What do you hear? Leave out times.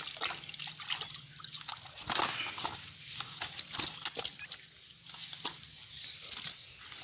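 Wet slaps, splashes and drips as live fish are worked out of a wet cast net in the mud and dropped into a plastic bucket, with the fish flapping; short sharp slaps come at irregular intervals.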